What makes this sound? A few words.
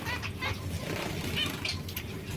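finch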